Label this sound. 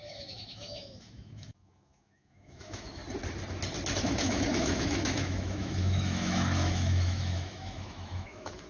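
pigeon wings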